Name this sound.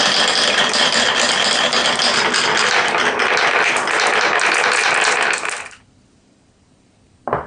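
marble run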